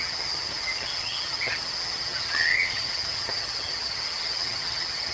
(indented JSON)
{
  "title": "Zhong Lu Keng Wetlands, Puli Township, Nantou County - Bird calls",
  "date": "2015-08-26 08:03:00",
  "description": "Cicada sounds, Bird calls\nZoom H2n MS+XY",
  "latitude": "23.94",
  "longitude": "120.92",
  "altitude": "503",
  "timezone": "Asia/Taipei"
}